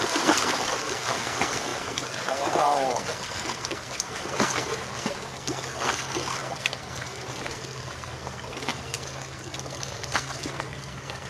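Water splashing and lapping at the edge of a rock, with scattered sharp clicks and a steady low hum underneath. A short voice sound comes about two and a half seconds in.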